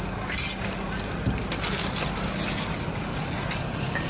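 Food-prep handling noises at a noodle stall counter: short crackly, crinkling bursts and a few light knocks, loudest about half a second in, over a steady low hum.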